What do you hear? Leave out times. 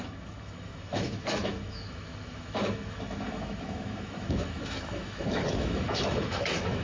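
Pickup truck engine running at low speed as the truck drives up onto a wooden-decked flatbed trailer.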